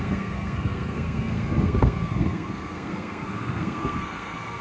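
John Deere 7R310 tractor's diesel engine idling steadily, with a thin steady whine above the rumble. There is one short knock about two seconds in, and the sound grows somewhat quieter in the second half.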